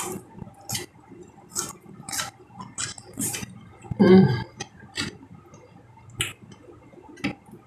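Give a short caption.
Close-up eating by hand.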